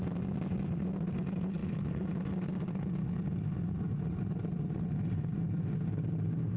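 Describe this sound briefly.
Ariane 5 ECA rocket's two solid rocket boosters and Vulcain main engine firing through liftoff and the climb: a loud, steady, deep noise.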